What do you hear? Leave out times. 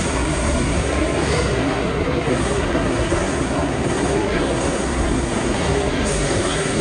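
R179 subway train pulling out of the station and accelerating away, with a loud, steady rumble of wheels on rail.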